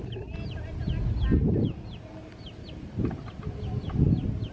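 Birds chirping: many short, high chirps falling in pitch, several a second. Under them is a low rumble that swells twice.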